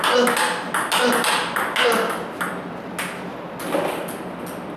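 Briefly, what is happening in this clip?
Table tennis balls being hit by paddles and bouncing on the table in a multiball drill.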